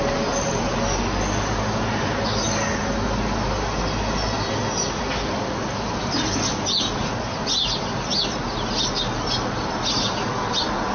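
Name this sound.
bird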